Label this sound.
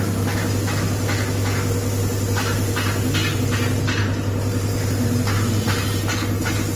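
spray gun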